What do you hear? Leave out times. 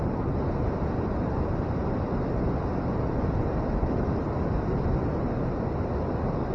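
Water pouring over a river weir and churning in the pool below: a steady, unbroken roar, heaviest in the low and middle range, with no changes.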